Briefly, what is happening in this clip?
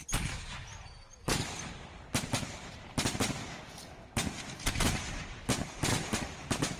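Fireworks display: ground fountains hissing and crackling, with high wavering whistles and scattered bangs.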